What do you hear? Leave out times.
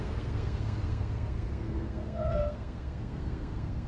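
Steady rush of wind over the microphone and tyre noise on wet pavement from a bicycle ride through city traffic.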